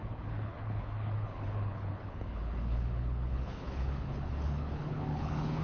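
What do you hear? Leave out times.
Road traffic on a city street: a steady low rumble.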